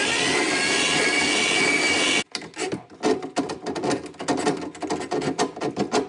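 Handheld power drum auger running for about two and a half seconds, its motor whining as the drum spins, then cutting off suddenly. After that come irregular clicks and scrapes as the steel snake cable is pushed by hand into the drain pipe.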